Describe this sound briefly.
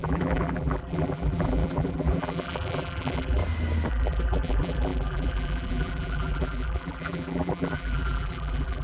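Kawasaki Versys 1000's inline-four engine under way, mixed with wind buffeting on the microphone.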